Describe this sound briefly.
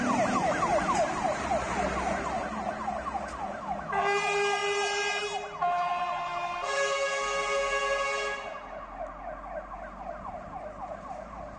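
Fire engine sirens on the move. A siren first fades with a falling pitch as one engine drives away.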